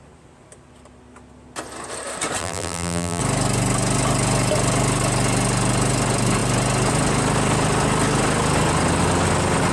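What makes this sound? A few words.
lawn tractor engine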